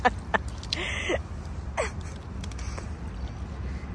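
Large carp thrashing in shallow water at the bank, its tail slapping and splashing in a few sharp bursts in the first second and a half. A short gasp about two seconds in, over a steady low rumble.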